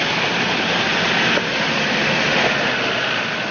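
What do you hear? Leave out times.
Jeep Wrangler and Cherokee 4x4s crawling down a steep dirt slope in first gear, low range: a steady engine and drivetrain noise with a faint high whine.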